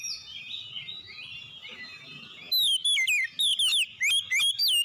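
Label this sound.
magpie-robin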